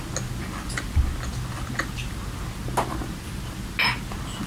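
Soft chewing and mouth clicks from someone eating with a full mouth: a handful of faint clicks over near silence, the loudest shortly before the end.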